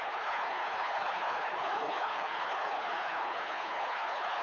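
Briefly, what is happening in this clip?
Arena crowd cheering steadily after a basket.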